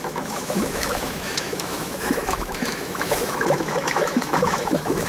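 Water splashing and sloshing in irregular bursts as a hooked carp thrashes at the surface on the line.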